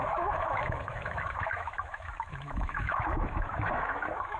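Sea water sloshing and gurgling, with a low rumble underneath.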